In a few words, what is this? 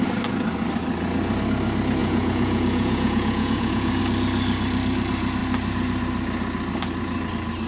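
car engine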